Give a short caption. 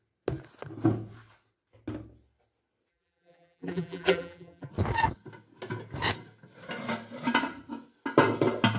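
Aluminium cooking pots being shifted and scraped against one another and the shelf, in irregular bursts with a few sharp knocks.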